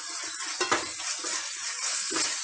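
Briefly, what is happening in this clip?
Onions, tomatoes and ginger-garlic paste sizzling in hot oil in an aluminium pot, with a wooden spatula stirring and scraping them against the pot.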